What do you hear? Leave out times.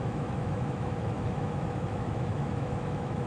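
A machine humming steadily, with a constant tone over an even hiss.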